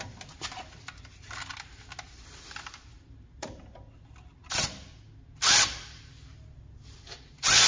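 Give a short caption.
Battery-powered ratchet running bolts in, in a few stop-start runs.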